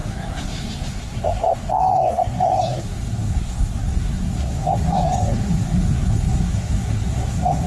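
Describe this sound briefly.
Spotted doves cooing.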